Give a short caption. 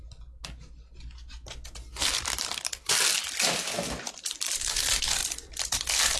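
Foil wrapper of a Panini basketball card pack crinkling and being torn open.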